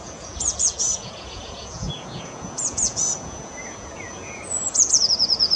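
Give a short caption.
Eurasian blue tit singing.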